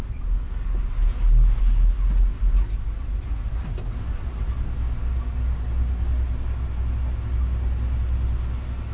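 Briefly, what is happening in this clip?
Ashok Leyland 1613 truck's diesel engine running under way, heard from inside the cab as a low drone that grows louder and falls back as the driver works the throttle.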